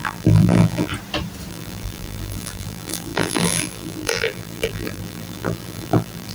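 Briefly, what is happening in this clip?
Handling noise as a cable is plugged into a desktop CNC router.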